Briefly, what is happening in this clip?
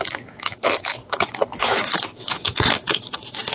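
Trading-card pack wrapper crinkling and tearing as it is pulled open by hand.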